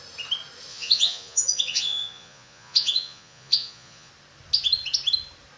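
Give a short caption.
Caged songbird calling.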